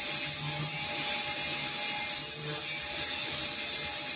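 Automated PCB processing machine running: a steady whirring hiss with a high-pitched whine held over it and a low hum that comes and goes.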